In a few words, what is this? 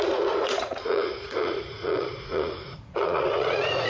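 toy train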